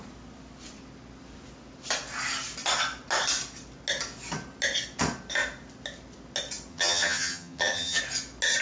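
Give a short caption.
Metal spoon clinking and scraping against a small glass bowl while diced raw salmon is stirred in sauce.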